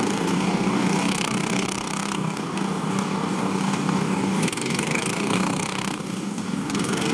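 Several riding lawn mower engines running together as the mowers drive around a dirt track, with a short dip in loudness about five and a half seconds in.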